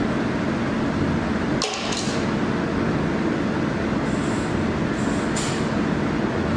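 Steady machine running noise with a low hum, from a laser machine idling with its laser off. A few short, high hissy sounds break in between about one and a half and five and a half seconds in.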